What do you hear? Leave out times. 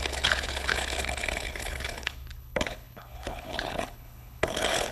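Gauge rake being drawn back and forth through wet self-leveling urethane cement, with spiked shoes stepping in the fresh mortar.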